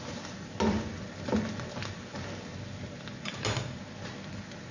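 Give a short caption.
An egg omelette sizzling in a non-stick frying pan.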